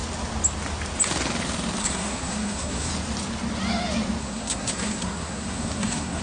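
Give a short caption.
A few short, high chirps from small garden birds at a water bowl, spaced apart, over a steady low hum, with scattered light clicks.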